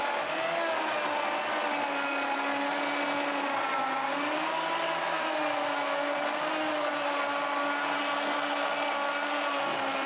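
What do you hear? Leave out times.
Handheld circular saw running continuously as it cuts through a structural insulated panel's OSB skin and foam core, its motor tone dipping slightly and recovering several times as the blade takes the load.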